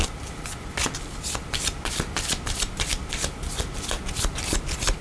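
A deck of tarot cards being shuffled by hand: a steady run of light card slaps and flicks, several a second.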